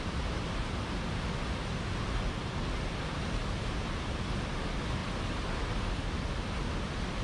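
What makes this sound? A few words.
creek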